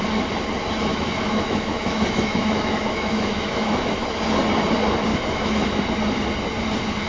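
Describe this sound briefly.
Diesel-hauled freight train passing at speed. Its low rumble grows louder.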